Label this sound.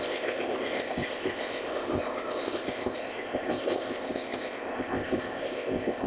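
train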